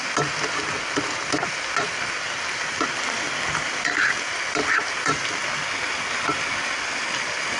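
Chicken and vegetables sizzling steadily in a non-stick pan while a spatula stirs them. Irregular sharp knocks and scrapes of the spatula against the pan stand out above the sizzle.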